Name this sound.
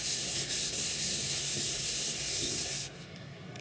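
sanding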